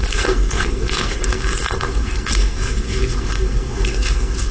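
Tarot or oracle cards being shuffled and handled: a run of soft, irregular card clicks and flicks that thin out after about three seconds.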